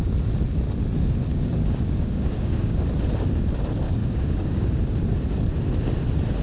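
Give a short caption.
Steady wind rushing over the camera microphone of a motorcycle being ridden at speed, the KTM 1290 Super Duke R's V-twin engine running underneath.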